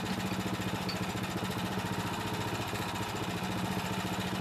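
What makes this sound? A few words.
sawmill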